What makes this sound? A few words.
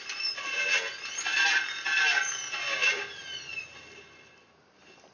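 air hose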